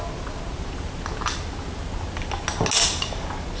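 Metal carabiner clinking against the climbing hardware as it is unclipped to bypass it: a few light clicks, then one sharp, ringing clink about three seconds in.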